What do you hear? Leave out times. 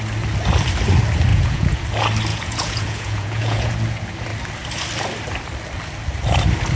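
Wind buffeting the microphone in uneven gusts, with small waves lapping on choppy lake water.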